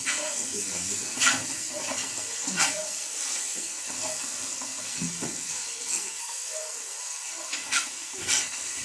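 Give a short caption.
Fried rice sizzling in a large iron wok over a gas burner, while a metal ladle stirs it, scraping and clanking against the wok in irregular strokes.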